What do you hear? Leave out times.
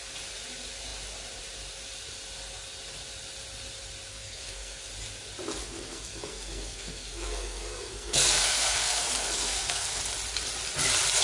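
Garlic cloves and asafoetida sizzling gently in hot oil in a metal pot.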